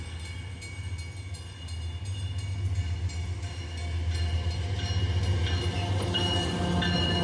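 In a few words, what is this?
diesel locomotive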